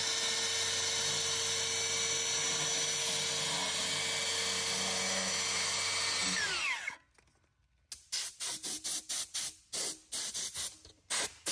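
DeWalt FlexVolt 60V cordless circular saw spinning up and running steadily through a foam insulation board, then winding down about halfway through. A quick run of short scratchy strokes follows.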